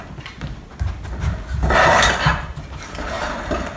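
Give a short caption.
A dog working tennis balls in a metal muffin tin with nose and paw.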